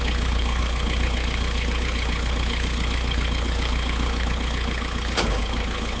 Nowe Warpno, Polska - boat arriving to port
Nowe Warpno, Poland, 20 August 2015